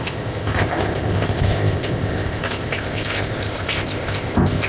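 Boondi frying in hot oil: a steady sizzle with scattered small crackles and pops.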